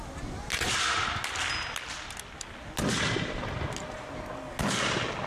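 Black-powder muskets firing blanks in a scattered volley: four loud shots at irregular intervals, the last two close together near the end, with fainter distant shots in between.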